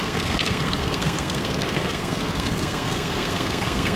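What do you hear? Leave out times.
Outboard motor running steadily at trolling speed, with water sloshing and splashing around the boat's stern.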